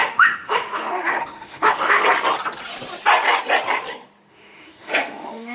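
Siberian huskies barking in short, loud bursts during rough play. Near the end one starts a drawn-out, wavering husky 'talking' call.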